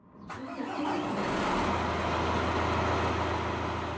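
An engine starting, about half a second in, then settling into a steady idle by about two seconds.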